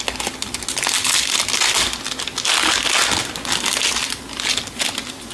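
Foil trading-card pack wrapper being torn open and crinkled by hand, an irregular run of crackling with the loudest tearing about two and three seconds in.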